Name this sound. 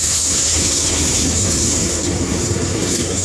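leaves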